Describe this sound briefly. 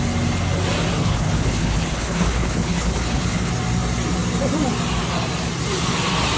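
Market background noise: a steady low engine rumble with indistinct voices mixed in.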